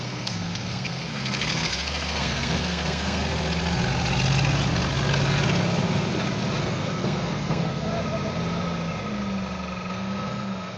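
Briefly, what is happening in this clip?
Engines of logging machines running, in several short clips.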